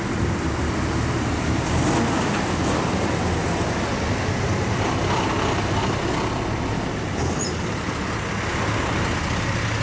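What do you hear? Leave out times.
A convoy of heavy diesel trucks driving past one after another, engines running and tyres on the road, making a steady rumble that doesn't let up.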